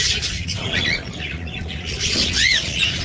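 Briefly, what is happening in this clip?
A flock of budgerigars and cockatiels chattering, an unbroken twittering of many short chirps and squawks overlapping one another.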